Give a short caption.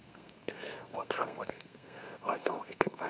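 A man whispering, reading aloud in soft unvoiced phrases with short pauses and small clicks between words.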